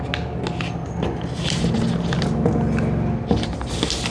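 A sheet of paper being folded and creased by hand on a tabletop, giving scattered short crackles and rustles, the sharpest about a third of the way in and again near the end, over a low steady hum.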